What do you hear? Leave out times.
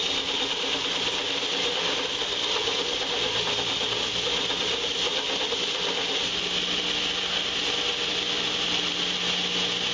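Large heavy-duty belt sander running, its abrasive belt grinding the flange face of a hard cast-iron Ford exhaust manifold held flat against it to resurface the warped flanges flat. A loud, steady rasping hiss over a motor hum, starting abruptly.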